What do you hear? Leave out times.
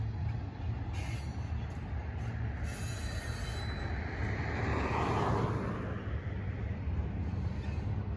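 Union Pacific double-stack intermodal freight train rolling across a railway overpass: a steady low rumble of container well cars on the rails.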